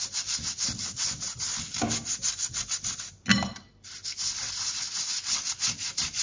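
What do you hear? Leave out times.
Toothbrush scrubbing wet, soapy plastic and metal TV parts in quick back-and-forth strokes, with a few short pauses and light knocks as the part is turned.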